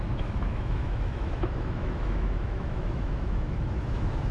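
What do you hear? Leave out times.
City road traffic: a steady mix of car and engine noise.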